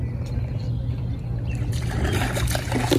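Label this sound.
fish splash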